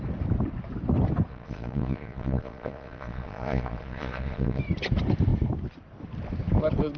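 Wind buffeting the microphone in gusts, with brief bits of voices through it and a voice near the end.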